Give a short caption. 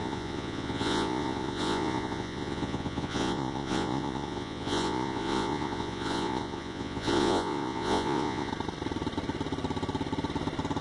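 SSR 125cc pit bike's single-cylinder four-stroke engine running on a freshly cleaned carburettor and new spark plug.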